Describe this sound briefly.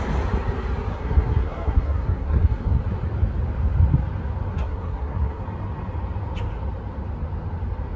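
A passing vehicle.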